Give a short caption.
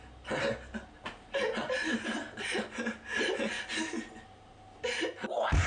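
A young man's voice talking and laughing in short bursts.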